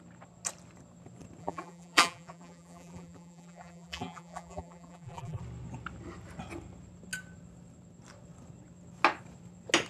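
Close-miked chewing of a mouthful of quail balut, with wet mouth smacks and a handful of sharp clicks spread a few seconds apart, the loudest about two seconds in.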